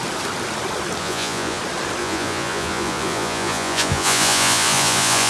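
Steady rush of running water from a rocky mountain stream. A little over three and a half seconds in, just after a short knock, it jumps abruptly to the louder, hissier rush of a small waterfall pouring into a pool.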